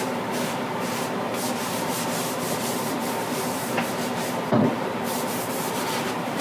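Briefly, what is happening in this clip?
Hand-sanding a wooden guitar body with sandpaper: a continuous scratchy rubbing of paper strokes on the wood. A few sharp knocks cut in, the loudest sounds, scattered through the first two-thirds.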